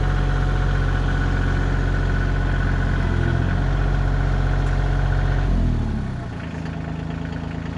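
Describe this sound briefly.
Kioti CK2610 compact tractor's diesel engine running steadily at working revs.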